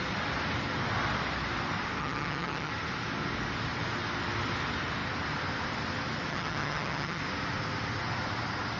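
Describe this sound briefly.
Steady din of factory machinery: an even rushing noise with a faint hum underneath.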